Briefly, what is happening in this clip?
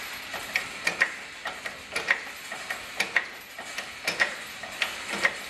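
Hydraulic jack on a wire-strain test rig, loading a 2.5 mm high-tensile fencing wire.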